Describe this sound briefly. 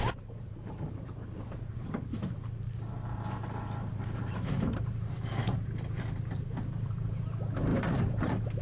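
Small engine of a 7.5 hp surface-drive mud motor idling with a steady low drone, with a few short knocks around the boat.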